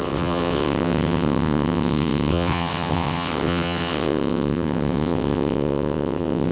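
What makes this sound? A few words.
chainsaw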